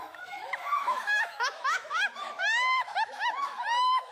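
High-pitched laughter from several women and children: mixed excited voices at first, then a rapid run of 'ha-ha-ha' laughs at about three or four a second from about one and a half seconds in.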